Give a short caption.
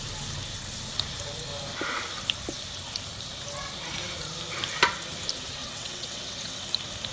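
Chicken rolls shallow-frying in a little oil in a pan.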